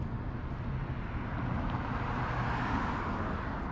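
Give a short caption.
City street traffic.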